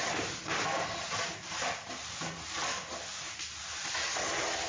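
A hand float rubbing and scraping over fresh cement plaster along a beam's edge, a rough hiss in uneven strokes as the surface is smoothed to finish.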